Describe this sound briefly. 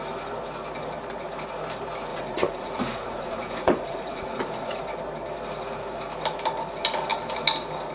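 Machine spindle running while a 1/8-inch reamer cuts into brass bearing blocks.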